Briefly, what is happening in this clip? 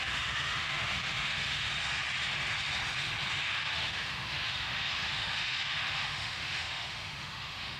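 Jet airliner engines at close range: a steady low rumble with a turbine whine that glides up and down in pitch.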